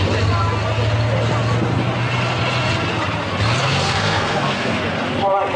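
Tiger I tank's V-12 petrol engine running as the tank drives, a steady low drone that picks up a little over halfway through. Speech starts near the end.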